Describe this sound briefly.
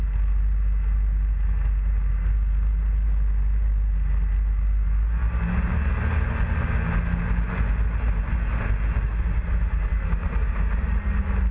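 Snowmobile engine running under way, with a constant deep rumble of wind on the microphone.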